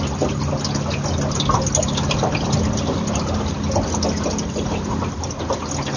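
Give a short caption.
Water dripping and trickling with many small splashes, over a steady low hum.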